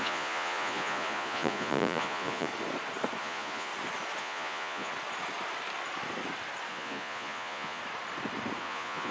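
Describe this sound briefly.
Pair of Finnish Dv15 and Dv16 diesel-hydraulic locomotives running through a rail yard, their engines heard steadily over scattered clanks and knocks of wheels on the track.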